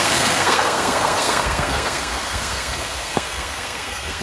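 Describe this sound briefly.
Rushing, splashing river water as an off-road SUV ploughs through a deep ford.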